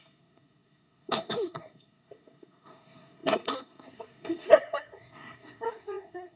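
Baby's laugh: two sharp breathy bursts, then a quick run of choppy 'gik' notes stepping down in pitch.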